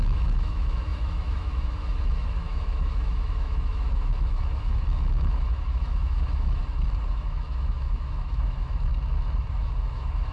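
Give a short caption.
Classic Fiat 500's air-cooled two-cylinder engine running steadily while the car is driven, with a low rumble of road noise underneath.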